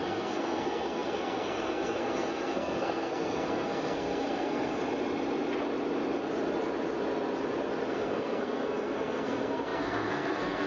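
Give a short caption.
Steady mechanical running noise of model machinery over the busy hum of an exhibition hall.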